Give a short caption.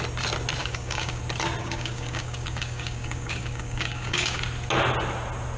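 Light, scattered clicks and knocks of white plastic sink drain pipes and fittings being handled and pushed together.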